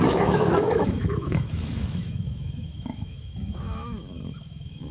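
Mating leopards snarling and growling as the pair separate: a loud, harsh snarl in the first second and a half that fades away, then quieter short growls about three and four seconds in.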